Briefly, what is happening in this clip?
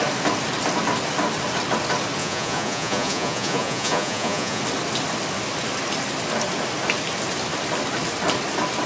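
Steady rain falling.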